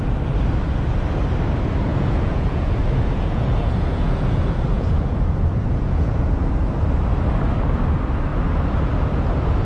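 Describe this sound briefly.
Steady road and traffic noise from a car driving through city streets, a constant low rumble and hiss.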